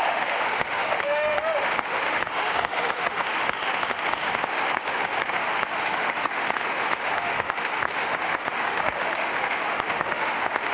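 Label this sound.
applause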